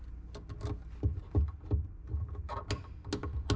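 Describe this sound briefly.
Clicks, knocks and handling thumps as an electrical outlet is pushed into its wall box.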